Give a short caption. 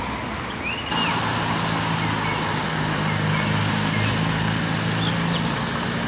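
Claas tractor's diesel engine running steadily as it pushes snow with a front plow blade.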